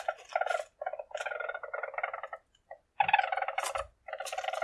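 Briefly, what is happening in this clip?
Weasel purring.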